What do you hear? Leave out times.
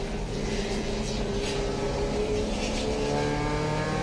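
Porsche 944 Cup race car's four-cylinder engine heard from inside the cockpit at racing speed, its pitch climbing repeatedly and dropping back at several points as the car accelerates, shifts and slows for corners.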